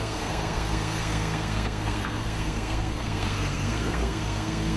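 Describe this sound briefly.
Hyundai HX180 excavator's diesel engine running steadily, heard close up from on the machine as it swings and moves its arm.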